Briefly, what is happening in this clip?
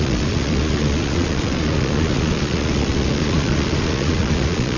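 Steady rush of a tall waterfall, an even, unbroken noise heaviest in the low end.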